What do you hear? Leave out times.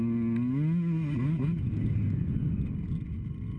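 Kawasaki KX two-stroke motocross bike engine ridden hard, its pitch rising and falling again and again as the throttle is worked, with a few short drops off the throttle. Heard from a helmet-mounted camera.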